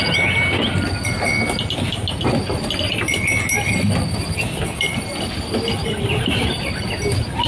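Goat kids scuffling at a cardboard box: scattered light knocks and rustles of hooves and cardboard, with insects chirping in repeated high trills behind.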